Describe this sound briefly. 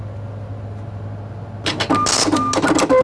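A steady low hum.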